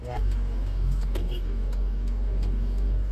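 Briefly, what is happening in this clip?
Cabin noise of a Mitsubishi Canter microbus's diesel engine pulling on a steep mountain road.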